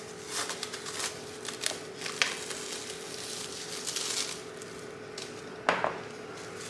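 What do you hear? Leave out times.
Plastic cling film crinkling in a run of short rustles as it is peeled off a glass mixing bowl.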